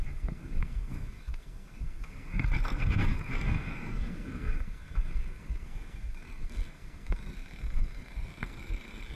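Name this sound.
motorcycle engine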